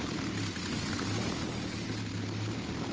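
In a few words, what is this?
aero engine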